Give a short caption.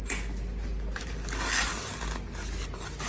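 Eating and handling noises: a fork and fingers scraping and rubbing against a foam takeout container.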